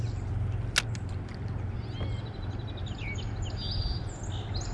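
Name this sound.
birds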